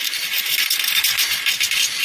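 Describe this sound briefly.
Felt-tip marker pens scratching on paper in quick, irregular strokes as lettering is drawn and outlined; faint and hissy.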